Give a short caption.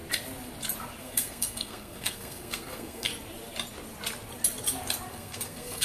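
Close eating sounds of someone eating rice and chicken by hand.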